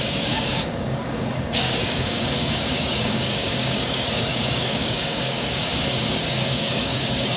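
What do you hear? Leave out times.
Compressed-air paint spray gun spraying clear coat in a steady hiss.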